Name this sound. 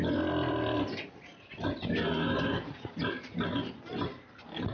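pig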